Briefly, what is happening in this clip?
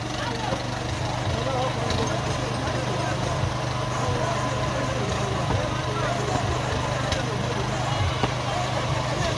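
Open-air market sound: a small engine running steadily under the chatter of people nearby.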